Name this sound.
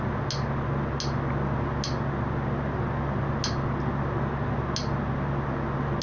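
clicks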